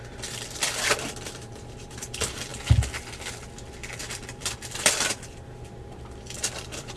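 Foil trading-card pack wrappers crinkling and tearing, and cards being handled, in several short rustling bursts, with one dull low thump about two and a half seconds in.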